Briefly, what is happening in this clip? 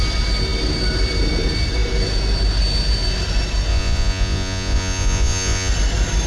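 Freight train rolling past close by: a steady rumble of steel wheels on rail, with high-pitched wheel squeal that comes and goes.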